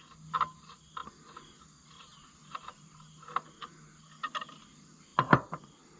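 Scattered light clicks and knocks of hand tools and metal parts being handled on a tractor, with a louder double knock a little before the end.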